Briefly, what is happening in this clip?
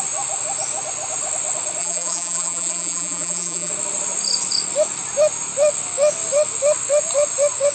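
White-eared brown dove cooing.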